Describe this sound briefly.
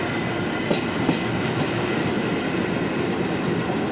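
Train running on the rails, heard from the carriage window.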